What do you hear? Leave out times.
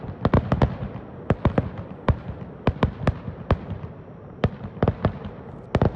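Aerial fireworks shells bursting, dozens of sharp bangs in quick succession, some in rapid clusters.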